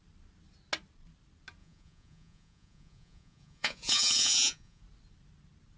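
Thin corrugated iron sheet being handled: a sharp metallic click, a faint tick, then a loud metallic rattle and scrape lasting just under a second as the sheet is moved.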